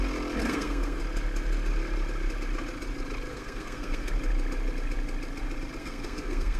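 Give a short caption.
Dirt bike engine being ridden, revving up and down over and over.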